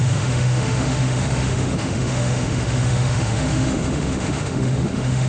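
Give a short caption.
Motor vehicle engine running steadily under way, with constant wind and road noise.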